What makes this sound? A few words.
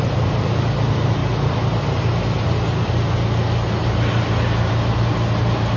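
machine hum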